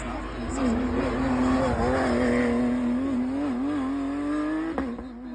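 Race car engine revving hard through a hairpin and accelerating away, its pitch wavering and climbing, with some tyre squeal. A sharp crack comes about four and a half seconds in.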